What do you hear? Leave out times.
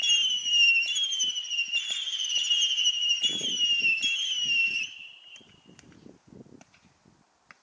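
Festival 240-shot barrage firework firing a long salvo of whistling shots.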